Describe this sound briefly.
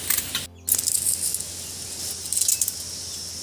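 Crisp clicking and crackling cuts as fresh chillies, onion and dry coriander are chopped and picked over by hand, in a few short clusters over a steady low hum.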